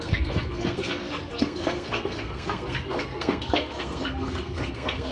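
Golden retriever lapping at its bowl: quick, irregular wet laps, several a second, with small clicks against the bowl.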